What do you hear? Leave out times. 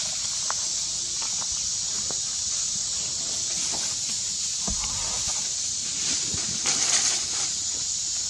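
Steady high-pitched hiss of outdoor ambience, with scattered faint rustles and clicks in dry leaf litter.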